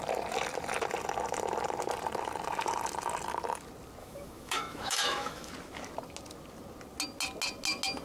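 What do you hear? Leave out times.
Just-boiled water poured from a stainless steel bush pot into a stainless steel cup.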